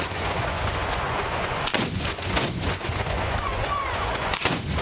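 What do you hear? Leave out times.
Ground-level firework battery (batteria alla bolognese) going off in a continuous barrage of firecracker bangs.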